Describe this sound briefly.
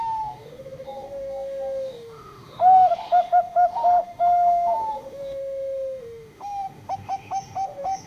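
Zebra dove (Bangkok-type perkutut) cooing: rolling, trilled coo phrases repeat throughout.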